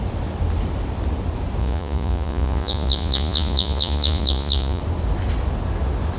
Minstead, UK - 044 Glorious Day